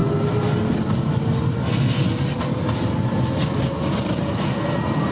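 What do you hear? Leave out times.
Ganz tram running along the track, heard from inside.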